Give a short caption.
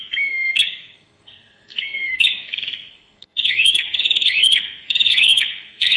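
Ashy tailorbird (prenjak) calling fast and loud.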